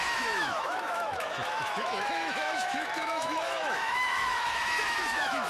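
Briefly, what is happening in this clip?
A drawn-out "yee-haa!" yell, held long and high, over a stadium crowd cheering a goal.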